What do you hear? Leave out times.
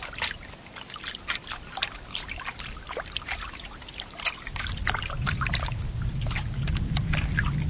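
Camp dishes rinsed in shallow lake water: splashing, and water pouring off a metal plate.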